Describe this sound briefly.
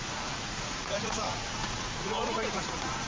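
Distant voices calling out over a steady hiss of wind and surf, with a few faint sharp clicks.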